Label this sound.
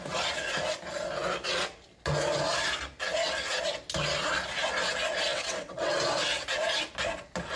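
stirring spoon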